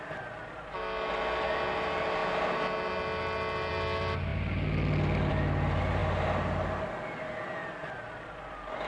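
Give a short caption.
Road traffic noise.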